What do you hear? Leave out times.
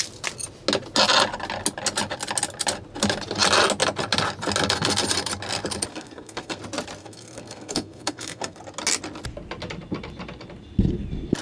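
Clicks, clatter and small rattles of screws, nuts and acrylic frame plates being handled and fastened by hand while an Anet A8 3D printer kit is assembled. The clicks come in bursts with gaps between them.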